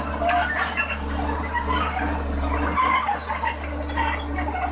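Tata Hitachi EX110 hydraulic excavator running under test after a new hydraulic pump has been fitted: a steady low diesel engine drone, with intermittent high-pitched squeals and clanks from the machine as it moves on its steel tracks.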